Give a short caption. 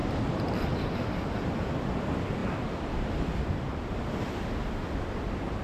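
Ocean surf washing and breaking over rocks, with wind on the microphone.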